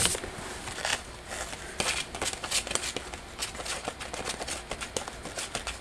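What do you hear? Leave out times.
A deck of tarot cards being shuffled by hand.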